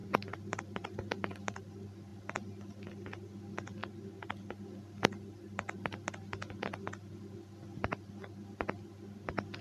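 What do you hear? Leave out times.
Typing on a smartphone's touchscreen keyboard.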